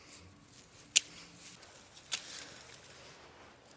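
Garden snips cutting gomphrena stems: a sharp snip about a second in and a softer second one about a second later, over faint rustling of foliage.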